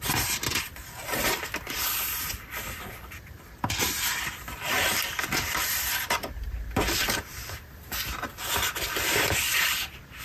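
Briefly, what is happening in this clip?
Sketchbook pages being turned and handled.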